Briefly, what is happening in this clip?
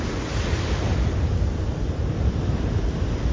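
Sea surf breaking and foam washing in over the shallows, with strong wind buffeting the microphone as a low rumble.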